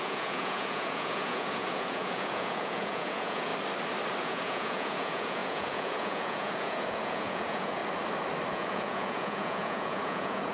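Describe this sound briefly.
JR 201-series electric commuter train running through an underground station at speed without stopping.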